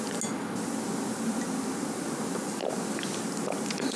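Soft, quiet mouth sounds of someone sipping a drink from a glass and swallowing, with a small click about half a second in and a few faint wet smacks near the end, where a short "mm" is murmured.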